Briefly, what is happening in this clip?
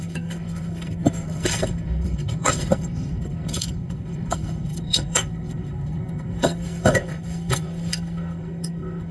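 Scattered clicks and taps of metal kitchen tongs and food being set down on a ceramic plate as a salad is plated, with a few quick clusters of taps. A steady low hum runs underneath.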